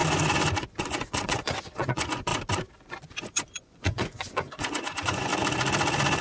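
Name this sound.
sewing machine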